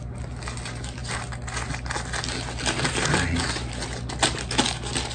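Paper food wrapping crinkling and rustling as it is unfolded and handled by hand, with many small sharp crackles.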